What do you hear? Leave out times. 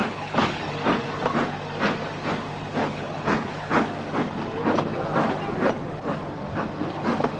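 Steam locomotive working at a steady pace.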